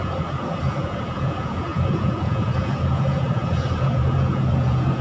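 A steady low background rumble, slightly stronger through the middle.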